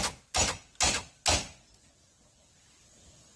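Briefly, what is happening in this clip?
A tool striking wood in sharp blows: a few scattered knocks.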